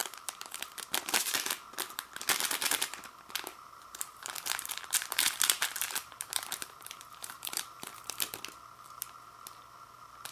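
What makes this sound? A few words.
seasoning packet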